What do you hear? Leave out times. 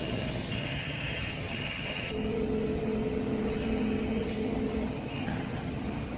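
Haitian injection molding machine and its Kowey take-out robot running.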